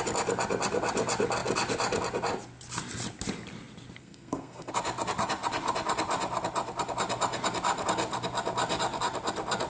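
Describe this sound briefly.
Metal scratcher coin scraping the coating off a lottery scratch ticket: runs of quick rasping strokes with several short pauses between them.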